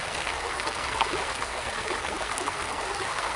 溪頭, 台東縣太麻里溪 - stream
stream, Beside the river
Zoom H2n MS+XY